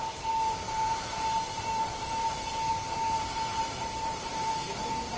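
Vertical slotting machine running, a steady high whine over a mechanical rumble.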